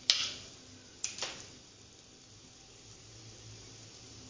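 Beaten egg hitting a hot oiled frying pan of mutton keema kebabs and potatoes: two sudden sizzles within the first second and a half, dying back to a faint steady sizzle.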